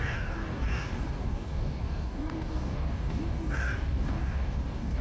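A crow cawing, three harsh caws: near the start, about a second in, and near four seconds, over a steady low background rumble.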